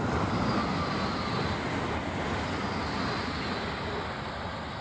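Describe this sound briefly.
Italo high-speed train passing at speed.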